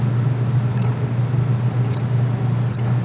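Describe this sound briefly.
Computer mouse buttons clicking.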